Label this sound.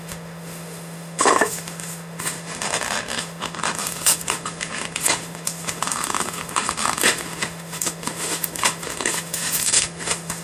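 plastic wrapper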